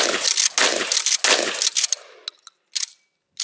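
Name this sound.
shotgun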